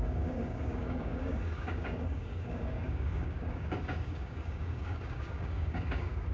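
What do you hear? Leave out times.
Kintetsu train running, heard from inside on the front deck behind the driver: a steady rumble of wheels on rail.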